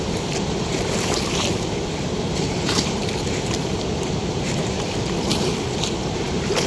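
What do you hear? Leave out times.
Steady rushing of water pouring through a river weir's floodgate, with scattered sharp clicks over it.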